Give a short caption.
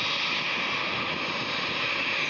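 Air Canada Boeing 787's GEnx turbofan engines at taxi power.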